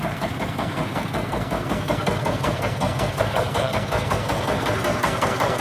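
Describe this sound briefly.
Wooden riverboat's engine running steadily under way, a loud, even, fast-pulsing drone.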